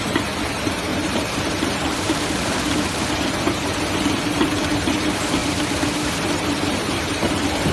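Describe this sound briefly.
Water bottling line running: a steady mechanical hum and whir from the bottle conveyor and filling machine, with scattered small clicks as plastic bottles move through.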